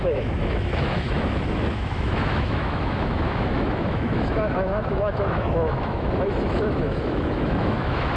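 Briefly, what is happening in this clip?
Steady wind rushing over the microphone while riding a 2021 Honda PCX 125 scooter, with the scooter's single-cylinder engine and road noise underneath.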